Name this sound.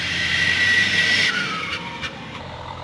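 vehicle engine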